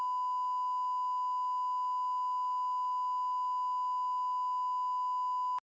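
Steady 1 kHz sine-wave test tone, the line-up reference tone that accompanies colour bars.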